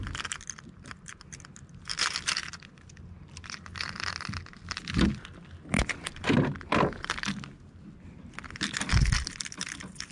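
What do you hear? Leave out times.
Close handling noise while rigging a jointed swimbait: rustling, small clicks, and the lure's treble hooks clinking.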